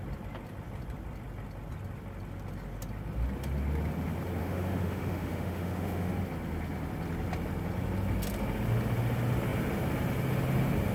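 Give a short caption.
A 1998 Hummer H1's 6.5-litre turbodiesel V8 heard from inside the cab.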